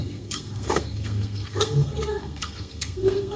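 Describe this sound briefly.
Close-up mouth sounds of a person chewing and smacking their lips on leftover scraps of food, with irregular sharp clicks.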